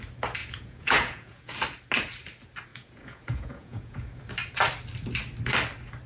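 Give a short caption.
Cat playing with a toy mouse: scattered light taps and scrapes, about six of them at irregular spacing.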